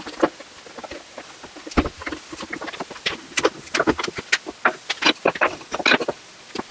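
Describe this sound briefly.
Spruce boards and clamps being handled at a clamping rack: a string of separate wooden knocks, clicks and scrapes, with a few louder knocks.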